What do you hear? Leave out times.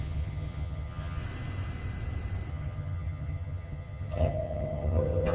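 New York City subway train car standing in a station: two hisses of air.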